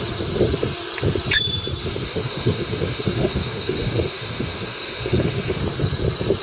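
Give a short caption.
Wind rumbling on the microphone of a moving bicycle.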